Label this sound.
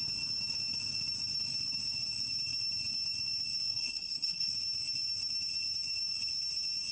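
cicada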